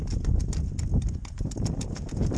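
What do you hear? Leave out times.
Ice axes and crampons striking and scraping a frozen waterfall while climbing: irregular sharp knocks, several coming in quick runs, over a low rumble of movement on the body-worn camera.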